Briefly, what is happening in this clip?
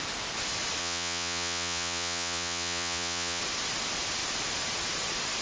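A steady, unbroken pure sine-wave test tone at 11,133 Hz: a single high-pitched whistle holding one pitch and level, played as a speaker-test and speaker-cleaning tone.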